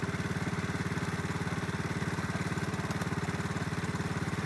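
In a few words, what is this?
engine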